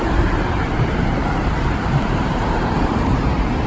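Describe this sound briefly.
Road traffic on a city street.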